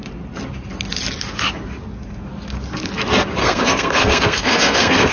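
Coarse 80-grit sandpaper on a hand sanding block rubbed back and forth over cured epoxy filler on a windsurf board's nose, shaping the curve. The scraping strokes start about halfway through and get louder.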